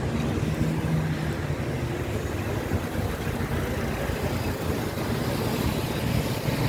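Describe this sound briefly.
City street traffic.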